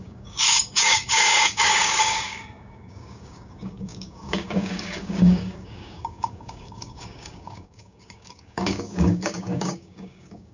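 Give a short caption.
The trigger lever and valve head of an old CO2 fire extinguisher being handled: metal clicks and rubbing.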